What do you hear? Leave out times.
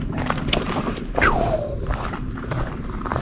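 Footsteps on a gravelly dirt forest trail, with brief faint voice sounds in between.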